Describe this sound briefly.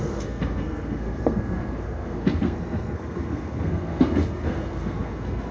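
Hankyu Kobe Line electric train running, heard from inside the carriage.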